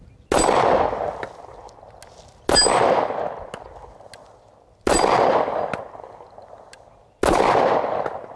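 Four shots from a Kahr CW9 9mm pistol firing Hornady Critical Defense hollow-point rounds, about two to two and a half seconds apart. Each is a sharp crack that fades out over a second or more.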